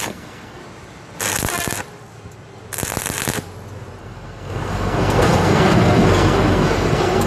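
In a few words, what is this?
welding arc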